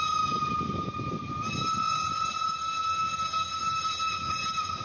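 Steam locomotive's whistle blowing one long, steady note for about five seconds, stopping near the end, over the low rumble of the approaching train.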